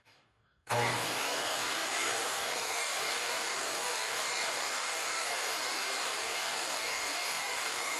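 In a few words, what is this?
table saw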